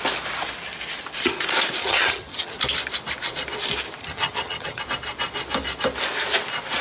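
Box cutter blade scraping and slicing through a plastic fork spring guide clamped in a vise: faint, uneven cutting strokes with small ticks.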